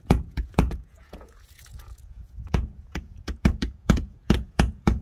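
A string of short, dull knocks, irregular at about two to three a second, as hands pat and press along the top edge of a newly installed car windshield to seat it.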